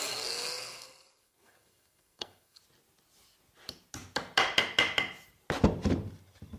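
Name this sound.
domino joiner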